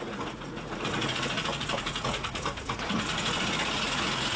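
Vintage sidecar motorcycle's engine running with rapid, even firing beats, becoming much louder about a second in and staying loud.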